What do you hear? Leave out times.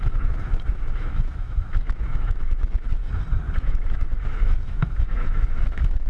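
Wind buffeting the microphone over the rumble and rattle of a mountain bike rolling fast down a dirt and gravel trail.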